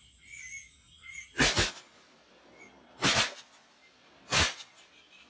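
Shotgun shots at flying ducks: a quick double about one and a half seconds in, then three single shots roughly every second and a half. Faint high chirps come before the first shot.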